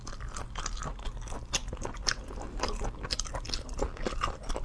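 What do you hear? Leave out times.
Close-miked chewing and mouth sounds of eating braised sea snails in chili oil, with a steady run of small wet clicks and smacks as the meat is pulled from the shells and chewed.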